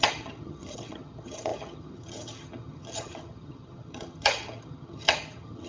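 Knife slicing a red onion on a wooden chopping board: a crisp cut ending in a tap on the board, about nine times at a slightly uneven pace, a few strokes louder than the rest.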